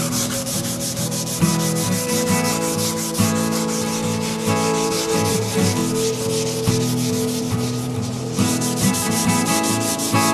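Scotch-Brite pad rubbed back and forth by hand over a lathe's compound slide wet with lubricant, a steady scrubbing that takes off surface rust.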